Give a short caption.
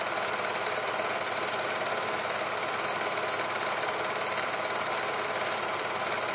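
Super 8 film projector running, a steady, even mechanical whirr and rapid clatter that does not change as the train passes or the shot cuts.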